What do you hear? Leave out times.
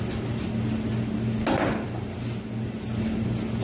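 Water running steadily, like a tap into a sink, over a low steady hum.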